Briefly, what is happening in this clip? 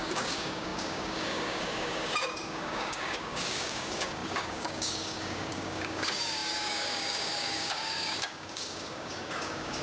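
Car assembly line machinery.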